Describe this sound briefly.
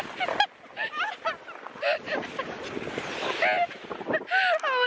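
Sled rushing down a snowy slope: rough, gusty rushing of snow and wind buffeting the microphone.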